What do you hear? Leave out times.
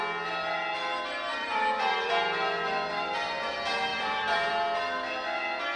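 Church bells in full change ringing on the 1954 Gillett & Johnston ring of eight, the bells striking in an even, continuous stream of rows with long, mellow ringing tones.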